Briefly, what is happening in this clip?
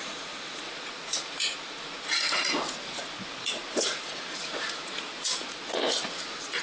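Eating sounds of pork and rice being chewed.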